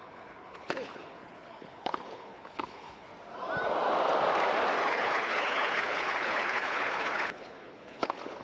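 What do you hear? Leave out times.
Tennis ball struck back and forth with rackets, a string of sharp pops, between three bursts of crowd applause that each stop abruptly.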